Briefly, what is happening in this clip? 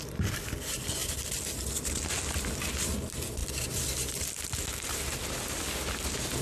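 Hands crumbling and squeezing a block of gym chalk into powder: a continuous dry crunching with many fine crackles.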